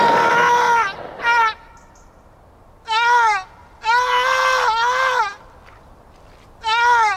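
A high-pitched voice wailing in distress, five cries that each rise then fall with a wavering tremble, the longest one drawn out and broken in two in the middle.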